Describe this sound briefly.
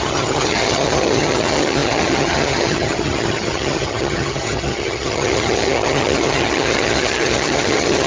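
Rough sea surf breaking on the shore.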